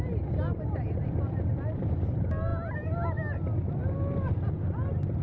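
Motor of a small tour boat running with a steady low rumble, under the overlapping background chatter of passengers.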